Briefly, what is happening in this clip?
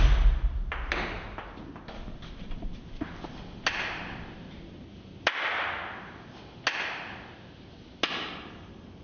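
Table tennis rally.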